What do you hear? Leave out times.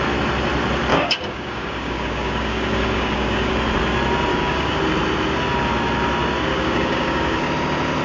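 Diesel engines of a Shantui bulldozer and a bogged dump truck running steadily while the bulldozer pushes the stuck truck from behind.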